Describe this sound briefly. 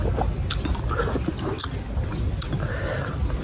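Close-up eating sounds: a man slurping and chewing instant noodles, with short clinks of a fork and spoon against a metal bowl over a steady low rumble.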